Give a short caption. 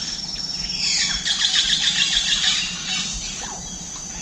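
Rainforest insect chorus: a steady high-pitched buzz throughout.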